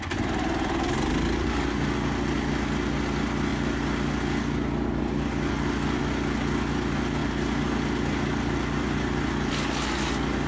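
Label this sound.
wood chipper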